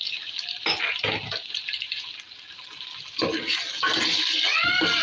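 Boiled meat pieces tipped into hot oil and browned garlic in a metal pot, sizzling as they fry, with clatters of the metal ladle. The sizzle grows louder and denser about four seconds in as the meat is stirred.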